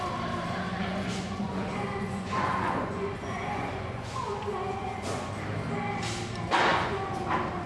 The Home Depot Emeryville
The Home Depot, Emeryville